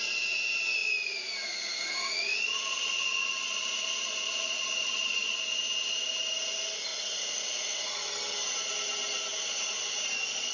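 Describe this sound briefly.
Clicks and taps from hand-adjusting the bandsaw's blade guide.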